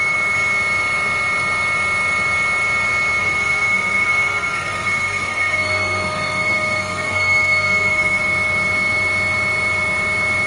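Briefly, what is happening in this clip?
Cabin noise inside an MH-139 Grey Wolf helicopter in flight: its twin turboshaft engines and rotor drive give a loud, steady whine of several high tones over a rushing drone.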